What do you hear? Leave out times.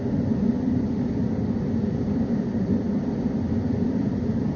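A steady low machine hum with a few constant tones in it, unchanging throughout.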